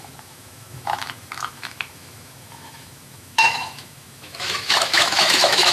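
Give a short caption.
Wire whisk beating a thin egg, sugar, milk and melted-butter batter in a glass bowl: a fast, even rattle of the wires against the glass, in two spells with a short break between them.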